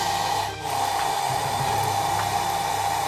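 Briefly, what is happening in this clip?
A steady whirring hum with a constant tone runs throughout.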